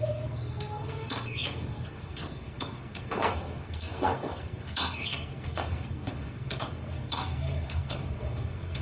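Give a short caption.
Irregular metallic clicks and clinks of hand tools (wrenches and sockets) working on an old Honda Supra X motorcycle engine as it is taken apart. A few louder, ringing clinks stand out.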